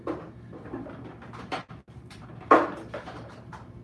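Scattered light clicks and knocks, with one louder knock about two-thirds of the way through, over a faint steady hum.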